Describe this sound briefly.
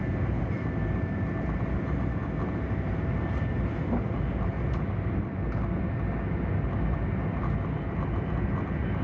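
Cabin noise inside a Taiwan High Speed Rail 700T train running between stations: a steady, even rumble and rush from the running gear and air, with a faint high whine.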